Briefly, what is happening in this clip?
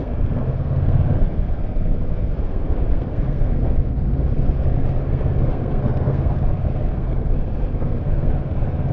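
Kawasaki Versys 650 parallel-twin engine running steadily while riding a dirt road, its note shifting up and down a little with the throttle, heard from an on-board camera with wind rushing over the microphone. A few brief sharp knocks come through from the rough ride.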